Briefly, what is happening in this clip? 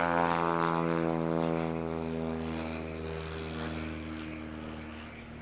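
Piper Pawnee tow plane's piston engine and propeller droning in flight.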